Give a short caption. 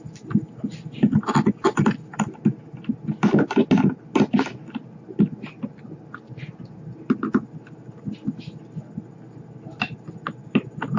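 Small metal hand tools clicking and tapping on a rebuildable atomizer's deck as coil leads are set and post screws tightened.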